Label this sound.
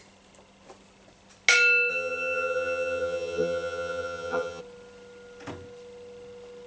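singing bowl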